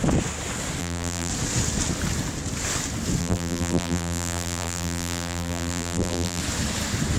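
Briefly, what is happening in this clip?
Wind buffeting the microphone in gusts over the wash of sea water, with a faint low steady drone underneath.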